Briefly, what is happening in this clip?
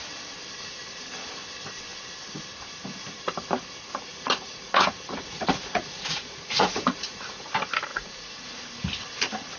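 Scattered light clicks and taps of small metal hardware and clear acrylic parts being handled and fitted together, with a few sharper knocks.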